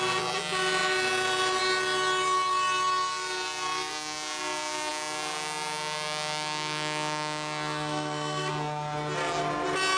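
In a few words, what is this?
air horn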